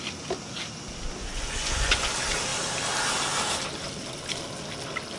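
Cold water poured from a metal kettle onto freshly steamed purple sticky rice in a woven bamboo steamer basket, splashing and trickling through the hot rice for about two and a half seconds from just over half a second in. The cold water is poured over so the rice does not overcook.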